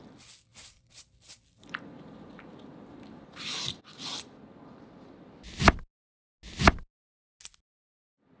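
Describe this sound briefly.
A run of drink-making sounds.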